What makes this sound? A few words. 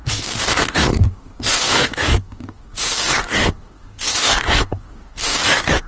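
slime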